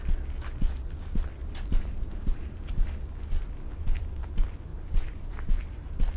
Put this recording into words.
round walk in the city park near midnight with full moon rising, variety of fallen leaves, fluid ambiance with rivulets due to intense rainy day - part 1